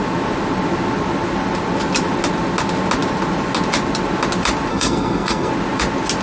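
Small screwdriver driving a screw into the plastic case of a small radio, with a string of about a dozen sharp, irregular clicks and taps starting about two seconds in, the loudest about five seconds in, over a steady low hum.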